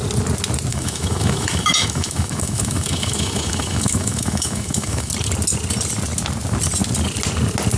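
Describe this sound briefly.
Crackling fire over a low steady rumble.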